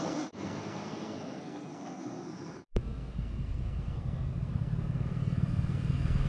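Truck engine running. The sound cuts out briefly twice, then comes back with a steady, low engine note.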